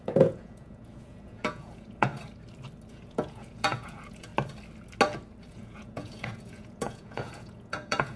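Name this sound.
spoon and pot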